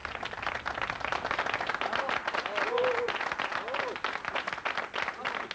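Audience applauding at the close of a card trick, dense clapping throughout, with a couple of brief voices calling out through it about two and a half and three and a half seconds in.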